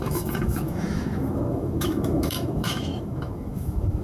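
A metal tumbler and other goods being handled and set down: a few light clinks and knocks, the sharpest about two and a half seconds in.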